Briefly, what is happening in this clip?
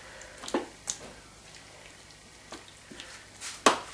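A spoon stirring a thick tomato and vegetable sauce in a metal pan.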